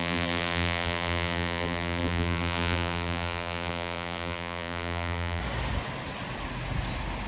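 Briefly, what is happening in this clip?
Cars driving through a flooded ford one after another, wheels throwing up splashing water over the steady rush of the floodwater. Engines are running underneath, and now and then a rising engine note is heard as a car accelerates out of the water.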